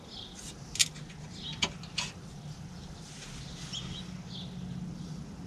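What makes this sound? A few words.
bird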